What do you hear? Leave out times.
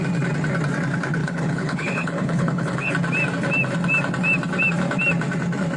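Troupe of Tamil thappu (parai) frame drums playing a fast, dense roll for a kavadi dance.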